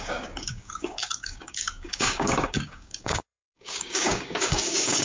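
Close-up chewing and mouth smacks of a person eating a soft slice of pie with whipped cream, in an irregular run of wet clicks. There is a sharp click a little over three seconds in and a brief cut-out, then a stretch of rustling as a hand brushes close to the phone's microphone.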